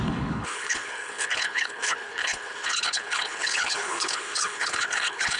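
Close-up handling noise of fingers rubbing together and clicking against a small plastic blood ketone meter and its test strip: scratchy rubbing with many sharp little clicks, over a faint steady high tone.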